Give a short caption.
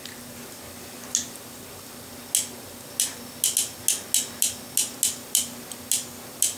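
Sharp metallic clicks from a single-action revolver's cylinder and action being worked by hand.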